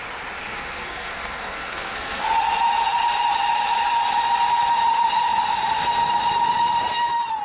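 Steam locomotive whistle blown in one long, steady single-pitched blast starting about two seconds in, dipping slightly in pitch as it cuts off near the end. Under it, the rising rush of the approaching steam train.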